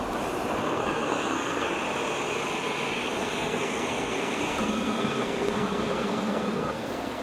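A 2012 Nova Bus LFS Articulated city bus, powered by a Cummins ISL9 diesel, passing close by and pulling away. Its engine runs with a steady hiss, and a faint high whine comes and goes in the second half.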